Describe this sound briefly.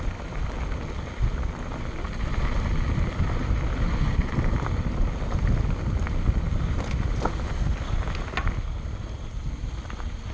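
Wind buffeting the microphone and mountain bike tyres rolling over loose gravel and dirt on a fast trail descent.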